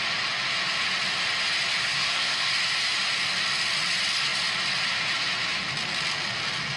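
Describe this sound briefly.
A single Raptor rocket engine (SN29) firing during Starship SN6's 150-metre hop.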